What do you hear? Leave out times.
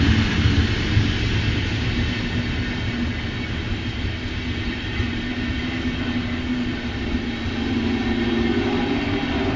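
DB Class 110 electric locomotive hauling a regional passenger train past at close range.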